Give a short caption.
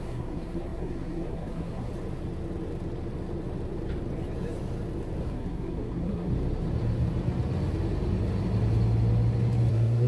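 Scania N230UD OmniCity's diesel engine heard from inside the bus.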